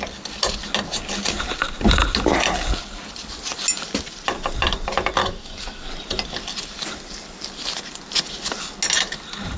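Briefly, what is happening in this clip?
Ratchet wrench clicking in short runs as screws and studs are undone from a Peugeot 103 moped engine's crankcase, with irregular clinks of metal tools and parts.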